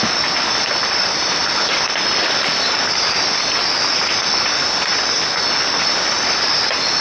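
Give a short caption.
Steady high-pitched chorus of night insects in tropical rainforest.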